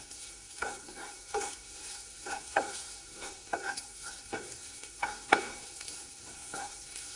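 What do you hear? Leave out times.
Wooden spatula stirring and scraping scrambled egg and ground spices around a nonstick frying pan.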